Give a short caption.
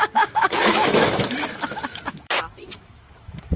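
Rapid laughter in short bursts.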